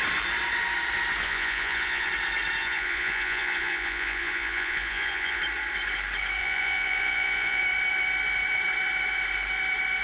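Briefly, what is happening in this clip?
Sportsman dirt-track race car's engine running on track, heard from the cockpit as a loud, steady, high-pitched drone.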